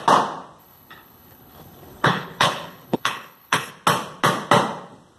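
Hammer driving 15×15 nails into a pallet-wood side board: about ten sharp blows, three quick ones, a pause of nearly two seconds, then seven more in a steady run.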